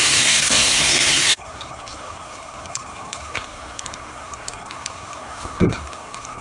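Kitchen tap water running onto cooked bowtie pasta in a plastic colander in a stainless-steel sink, with a spoon stirring the pasta. The water cuts off suddenly a little over a second in. After that there is only a low background with scattered faint ticks and one soft thump near the end.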